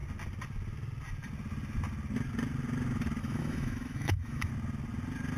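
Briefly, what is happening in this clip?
Dirt bike engine running steadily at trail speed over a rough track.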